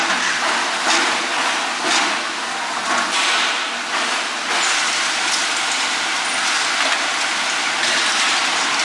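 Food-processing machinery. First, a conveyor cutter slicing blocks of fish surimi, with a stroke about once a second. Then, from about four and a half seconds in, the steady running of a mixer churning surimi paste in a steel bowl.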